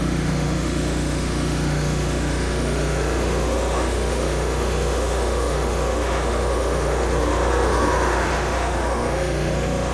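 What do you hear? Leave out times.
A machine running continuously, with a steady low hum under a noisy whine.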